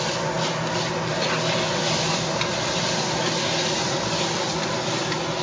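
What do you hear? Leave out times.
Rice noodles stir-fried on a flat iron griddle: metal spatulas scrape and toss them over a sizzle, under a steady machine hum.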